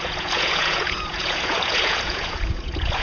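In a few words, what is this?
water lapping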